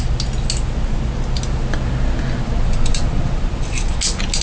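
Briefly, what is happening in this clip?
Small metallic clicks and clinks of a 7-lever safe lock being taken apart by hand, its levers and case parts knocking together.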